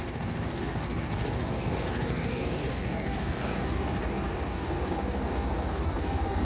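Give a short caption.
An engine idling steadily, its sound deep and even.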